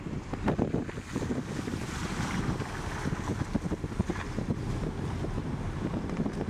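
Wind buffeting the microphone from a moving car, over the low rumble of the car driving slowly on the grounds' roads.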